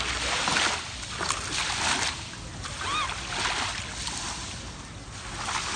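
Small waves lapping and washing onto a sandy shore in soft, irregular swells, with wind rumbling on the microphone.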